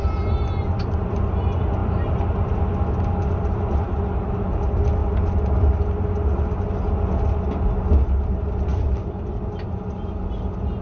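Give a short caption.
Interior noise of a motor coach cruising on a highway: a steady low rumble of engine and road with a constant hum and a few small clicks and rattles.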